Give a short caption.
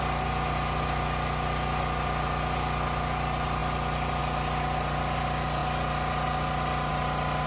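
Champion 9200-watt portable generator's single-cylinder engine running at a steady, even speed.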